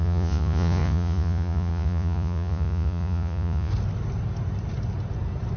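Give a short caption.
Loaded-route truck driving along, heard from inside the cab.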